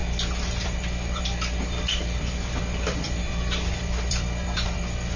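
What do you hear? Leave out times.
Sparse light clicks and taps of utensils against plates during a meal, over a steady low hum.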